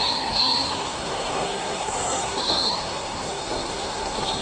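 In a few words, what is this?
bird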